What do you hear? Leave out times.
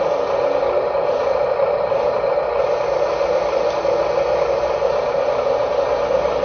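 The electric motors of a Huina 1593 RC excavator whine steadily as its arm and bucket work, with gravel scraping and clattering.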